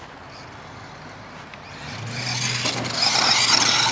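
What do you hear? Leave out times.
Traxxas Summit VXL 1/16-scale electric RC truck with its Velineon brushless motor, driven across grass in bursts of throttle: motor whine and drivetrain whir that rise and fall.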